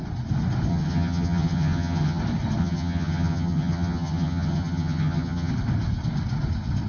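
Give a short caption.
Tractor engine running steadily.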